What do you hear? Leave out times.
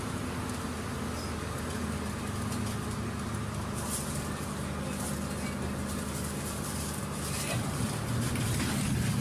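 Interior of a city bus on the move: the engine's steady hum, rising and falling in pitch, over the rumble of the ride.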